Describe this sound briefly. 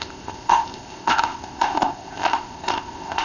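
Close-up crunching and chewing of a block of chalk.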